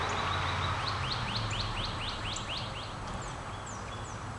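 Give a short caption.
Several backyard songbirds singing and calling together, with repeated rapid trills and short high chips.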